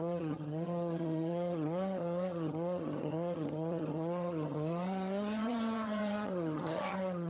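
Ski-Doo MXZ 700 snowmobile's two-stroke twin engine revving up and down under throttle while being ridden, its pitch rising and falling about twice a second. Just past the middle it holds a higher note for about a second and a half, then drops back.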